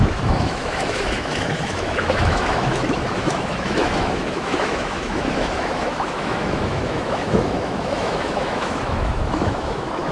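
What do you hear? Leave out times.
Sea kayak paddled through light swell: water sloshing and splashing around the hull and paddle blades and washing against nearby rocks, with wind on the microphone.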